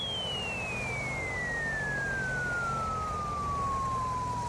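Whistle of a falling bomb: one long tone sliding steadily down in pitch over a steady low rumble, cut off about four and a half seconds in by the loud blast of an explosion.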